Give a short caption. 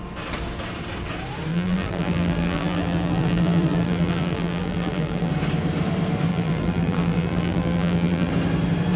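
Cabin sound of a VDL SB200 single-deck bus with its engine running.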